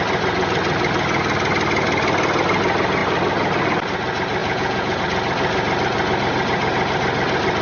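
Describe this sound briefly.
Steady engine running at idle with a knocking beat, a tractor-style engine sound given to a toy backhoe loader.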